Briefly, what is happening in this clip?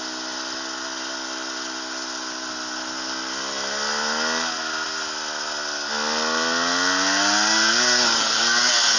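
1973 Suzuki TC 125's two-stroke single-cylinder engine running at low speed.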